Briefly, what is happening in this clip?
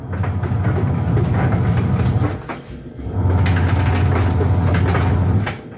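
Sharp ES-F950P-GY top-loading washing machine agitating a wash load.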